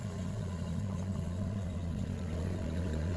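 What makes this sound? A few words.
loader engine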